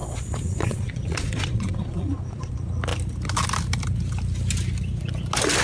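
Dry brush and bamboo stalks crackling and snapping as someone pushes through them on foot, with scattered sharp twig snaps. About five seconds in comes a louder rustling swish, lasting under a second.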